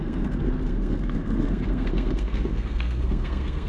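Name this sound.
street noise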